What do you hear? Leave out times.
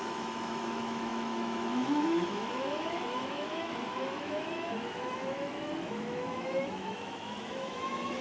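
West Midlands Railway Class 323 electric multiple unit under power, its traction motors whining in a series of rising, stepped tones as it accelerates.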